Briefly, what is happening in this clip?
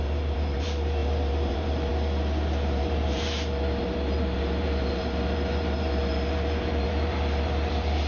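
A train at a railway station.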